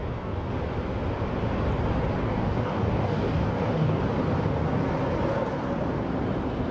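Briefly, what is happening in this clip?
CFR class 60 diesel-electric locomotive's Sulzer diesel engine running as the locomotive runs light past at low speed.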